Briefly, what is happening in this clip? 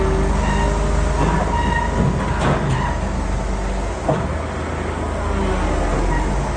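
Komatsu PC1250 excavator's diesel engine running with a steady low drone while its steel tracks squeal and clank as it crawls up onto a lowbed trailer. The crew says the machine has run out of diesel and keeps dying.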